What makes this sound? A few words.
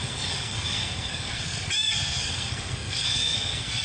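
animal calls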